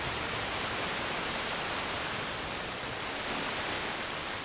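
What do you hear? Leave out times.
Steady FM receiver static hiss: the weak 78.9 MHz broadcast signal is barely above the noise floor, so the demodulated audio is almost all noise.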